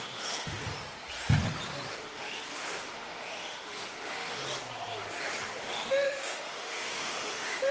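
Radio-controlled 2wd off-road buggies racing, their motors whining up and down in pitch as they speed up and slow down, with a few sharp knocks near the start, the loudest about one and a half seconds in.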